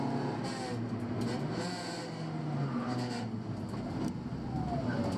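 Honda Civic's 1.3-litre dual-carburettor engine heard from inside the cabin, its pitch rising and falling several times as the car revs and shifts. Sharp clicks and knocks come through in the second half.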